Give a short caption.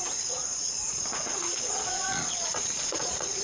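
Steady, high-pitched drone of rainforest insects, with a few faint, short pitched calls over it.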